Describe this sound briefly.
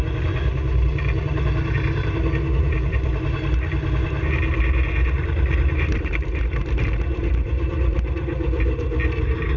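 Onboard sound of a small electric race car driving on a road: heavy wind and road rumble on the microphone.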